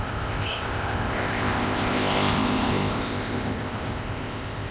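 City road traffic. A vehicle's tyre and engine noise swells to a peak about halfway through and then fades as it passes, over a steady low traffic rumble.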